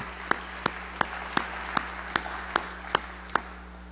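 One person clapping close to a microphone: about ten sharp, evenly paced claps, a little under three a second, that stop shortly before the end. Fainter audience applause behind them fades out.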